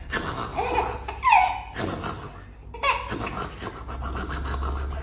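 A young baby laughing: a couple of short, high squealing laughs, then a quick run of giggles about three seconds in.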